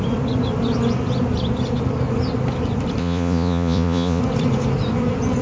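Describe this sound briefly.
A swarm of honey bees buzzing close by as a steady, even hum while the bees are hived into a nuc box.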